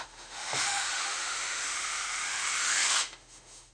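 Level 5 skimming blade, a flexible steel blade on a rigid back, drawn down in one long pull through wet lightweight joint compound over a drywall butt joint: a steady scraping hiss of about two and a half seconds that gets a little louder near the end, then cuts off suddenly. A short knock comes just before the pull.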